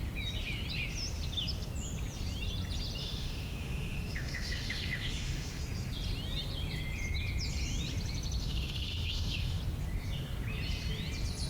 Valonsadero, Soria, Spain - Paisagem sonora do Parque Natural de Valonsadero - A Soundscape of Valonsadero Natural Park
Paisagem sonora do Parque Natural de Valonsadero em Soria, Espanha. Mapa Sonoro do Rio Douro. Soundscape of Valonsadero Natural Park in Soria, Spain. Douro river Sound Map.